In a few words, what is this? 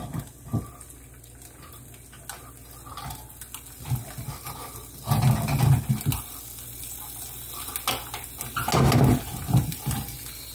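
spatula on pan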